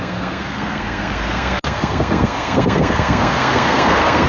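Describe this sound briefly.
Single-deck bus engines running in a depot yard.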